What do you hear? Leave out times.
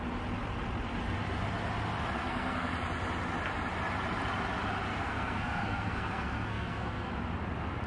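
Steady rumble of idling fire trucks.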